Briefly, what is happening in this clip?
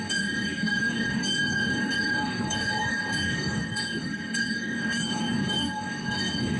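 Streamlined diesel locomotive approaching with a low, growing engine rumble.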